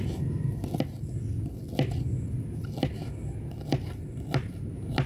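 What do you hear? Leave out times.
A kitchen knife slicing baby corn on a plastic cutting board, with a sharp knock each time the blade hits the board.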